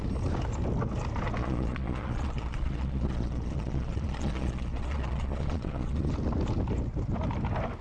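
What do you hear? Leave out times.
Mountain bike descending dirt singletrack, heard from a camera on the rider: steady wind buffeting the microphone over the rumble of knobby tyres on dirt, with clicks and rattles from the bike over bumps.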